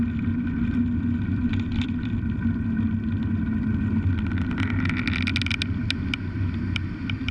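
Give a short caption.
Wind buffeting a bicycle-mounted camera's microphone as the bike rolls along, with tyre noise and frequent rattling clicks from the bike and mount.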